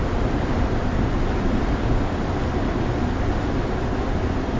Montreal: Lucien L`allier to Bonaventure - Lucien L`allier to Bonaventure
equipment used: Ipod Nano with Belkin TuneTalk
Getting on the metro and riding to Bonaventure